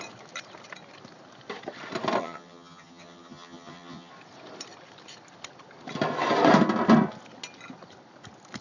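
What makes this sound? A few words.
cleaver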